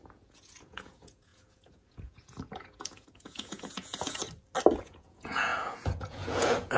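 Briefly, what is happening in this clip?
Thin plastic gallon water jug being handled: scattered crinkling and clicking of the plastic and cap.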